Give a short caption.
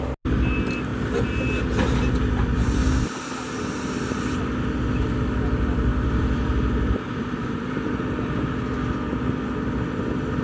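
Case CX130D long reach excavator's diesel engine running steadily under hydraulic load while digging.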